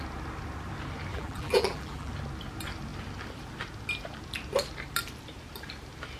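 Wet chewing and mouth sounds of someone eating pasta salad, with a few sharp clicks of a metal fork against a ceramic bowl, the loudest about one and a half seconds in. A low steady hum runs underneath.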